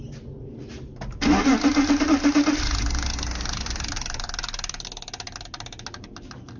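BMW M50/M52 straight-six engine fitted with individual throttle bodies, cranked by the starter about one and a half seconds in with rapid pulsing and firing after about a second. It then runs on, its sound easing off over the next few seconds as it settles.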